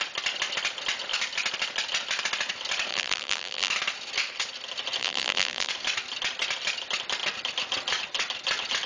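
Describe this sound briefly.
Antique Waterman C14 outboard motor running on a stand out of the water, a steady, rapid clatter of firing strokes.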